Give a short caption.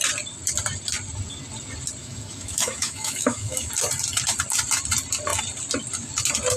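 Squid frying in a pan.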